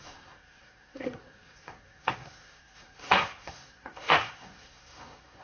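Chef's knife chopping a courgette into chips on a wooden chopping board: irregular knocks of the blade through the courgette onto the wood, the loudest two about three and four seconds in.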